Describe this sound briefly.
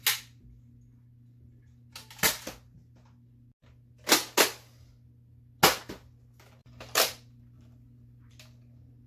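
Toy foam-dart blasters (Nerf and Buzz Bee) firing one shot after another: sharp clacks and pops.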